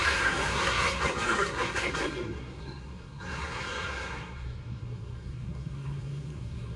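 A vehicle horn sounding twice, a long wavering blast and then a shorter one, its pitch rising and falling, over a steady low engine hum.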